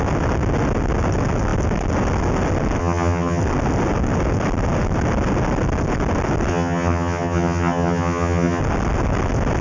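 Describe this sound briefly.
Loud, unchanging wind rush on the microphone of a camera mounted on a moving motorcycle at road speed, drowning out the engine.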